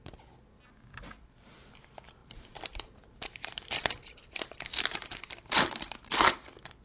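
Foil wrappers of Donruss trading card packs crinkling as they are handled, a few faint clicks at first, then dense crackling from about halfway through with the loudest crackles near the end.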